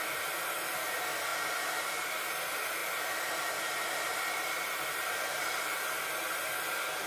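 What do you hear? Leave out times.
Handheld craft heat tool (embossing heat gun) blowing hot air, drying wet Distress Oxide ink on a metal piece.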